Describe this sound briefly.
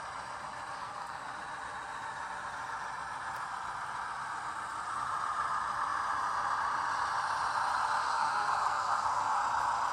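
Model trains running on the layout's track.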